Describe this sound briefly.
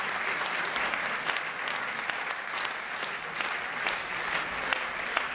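Theatre audience applauding a curtain call, a steady dense ovation.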